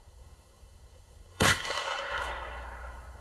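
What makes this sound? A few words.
revolver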